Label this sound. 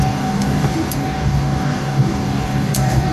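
machine hum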